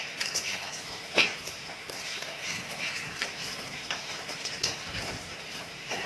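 Scattered light clicks and scuffs of puppies' claws tapping on a concrete floor as they walk about, the sharpest tap about a second in. A faint steady low hum is underneath through the middle.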